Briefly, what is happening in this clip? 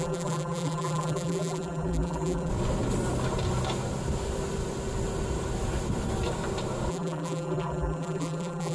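JCB 3DX backhoe loader's diesel engine running steadily while the backhoe arm digs soil.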